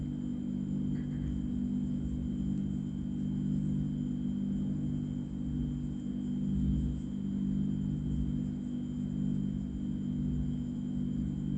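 Steady low background hum with a faint, thin high whine, unchanging throughout; the crochet hook and yarn make almost no sound, only a couple of tiny faint ticks.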